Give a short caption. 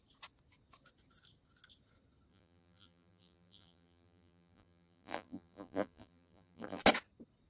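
Hands handling a small plastic tool housing and loose parts: scattered light clicks and rustles.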